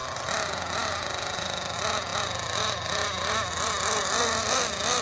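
Team Associated MGT 8.0 nitro RC monster truck's two-stroke glow engine running, its pitch rising and falling as the throttle is worked.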